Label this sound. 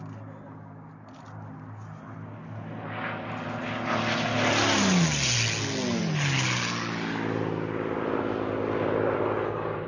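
airplane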